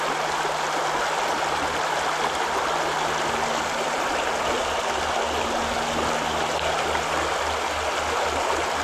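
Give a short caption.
Shallow river riffle running over rocks: a steady rush of flowing water.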